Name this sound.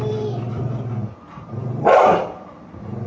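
dog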